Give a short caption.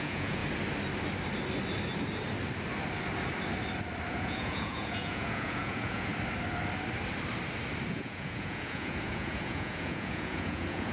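Steady passing traffic on a rain-soaked road: motorcycles, minibuses and cars going by with engine noise over a constant hiss of tyres on wet pavement.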